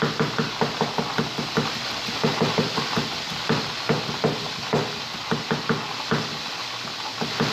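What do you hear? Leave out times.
Cleaver chopping garlic on a thick wooden chopping block.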